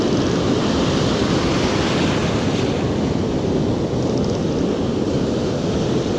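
Steady, loud roar of breaking ocean surf mixed with wind buffeting the camera microphone, heaviest in the low rumble, with no distinct single events.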